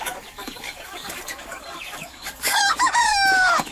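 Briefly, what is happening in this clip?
Roosters crowing.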